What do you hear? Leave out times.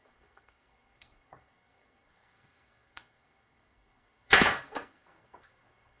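Pneumatic nailer firing nails through a thin luan drawer bottom into the drawer's sides.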